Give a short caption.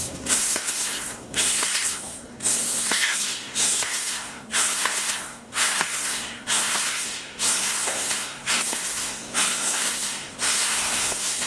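Fiber laser cutting head cutting 1 mm stainless steel sheet, its assist gas blowing through the nozzle as a loud high hiss.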